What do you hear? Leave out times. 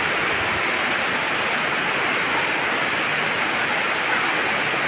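Heavy rain falling steadily: a constant, even hiss of rain.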